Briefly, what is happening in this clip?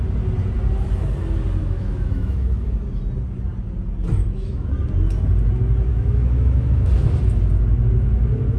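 City bus heard from inside near the front as it drives in traffic.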